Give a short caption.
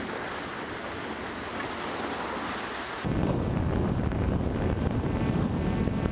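A concrete tower toppling in a controlled demolition.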